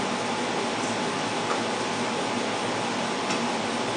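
Steady room tone: an even hiss with a faint steady hum, and no distinct events.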